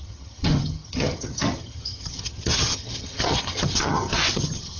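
Irregular knocks, bumps and rubbing of a phone being handled and repositioned close to its own microphone, starting about half a second in.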